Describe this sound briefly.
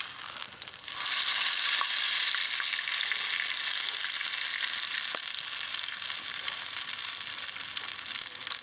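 Chicken wings frying in hot oil in a metal pan: a steady sizzle with a few sharp pops.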